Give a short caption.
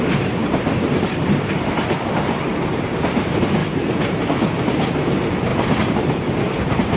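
Container wagons of a long freight train rolling past, their wheels clacking over the rail joints with a steady running noise underneath.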